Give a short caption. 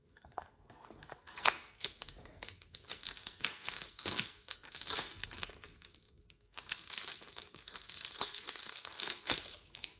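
Soft clay being squeezed, stretched and pulled apart by hand, giving a dense crackle of small clicks in two long spells with a quiet pause between.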